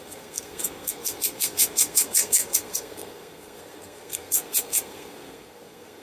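Fast scratching strokes over a dry, dandruff-flaked scalp through thick curly hair, about five a second and growing louder for a couple of seconds. After a short pause come three more strokes.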